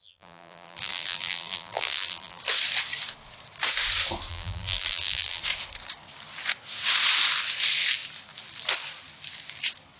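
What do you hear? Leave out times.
Machete blade swung through dry reeds and grass.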